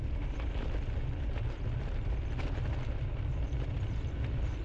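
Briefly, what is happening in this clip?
Mountain bike riding a dirt trail, heard through a GoPro Hero 11 action camera: wind buffets the microphone with a heavy rumble, over the rattle and knocks of the bike and tyres on rough ground.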